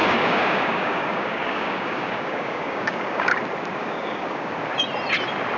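Steady rushing noise of water, with a few short high-pitched sounds about halfway through.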